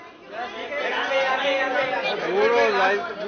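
Several people talking loudly over one another, louder from about half a second in.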